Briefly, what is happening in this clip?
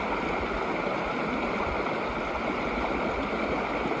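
Shallow snow-melt mountain creek flowing over rocks: a steady rushing and gurgling of water.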